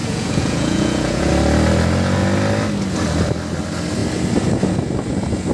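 Yamaha MT-15's single-cylinder engine accelerating away from low speed. The revs rise in second gear, dip at a shift into third about two and a half seconds in, then climb again.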